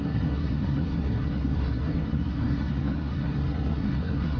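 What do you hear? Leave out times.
Ship's engines and machinery running, a steady drone with several steady tones and no change in level.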